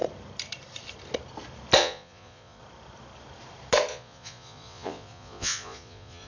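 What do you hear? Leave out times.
Small metal parts of a Ford 2N distributor clinking and tapping as they are handled and fitted, about fifteen sharp clicks at irregular intervals.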